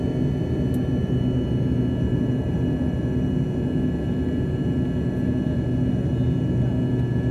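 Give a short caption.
Cabin noise of an Embraer ERJ-145 climbing after takeoff. Its rear-mounted Rolls-Royce AE 3007 turbofans drone steadily: a low hum and a low rush of air, with several faint steady whining tones above.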